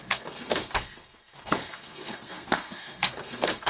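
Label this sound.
knocking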